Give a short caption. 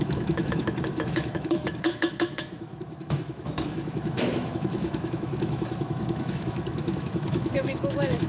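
Electric mixer running steadily, beating cake batter as the flour and baking powder are incorporated, alternating with the liquid.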